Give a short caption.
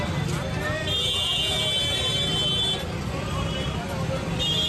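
Busy street-market bustle: many overlapping voices of a crowd, with vehicle horns sounding several times in short blasts.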